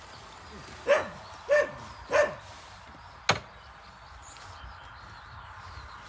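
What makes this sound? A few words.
dog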